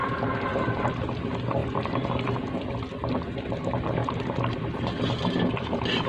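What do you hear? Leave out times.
Chicken and potato curry simmering at a boil in a metal pot, a steady run of small bubbles popping.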